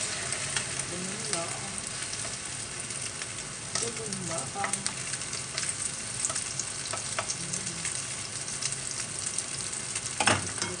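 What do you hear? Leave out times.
Tortang dilis fritters (anchovies, bean sprouts and egg batter) sizzling steadily in hot oil in a frying pan.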